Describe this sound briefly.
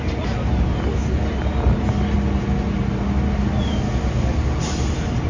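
Steady low rumble of idling fire-apparatus diesel engines on the fireground.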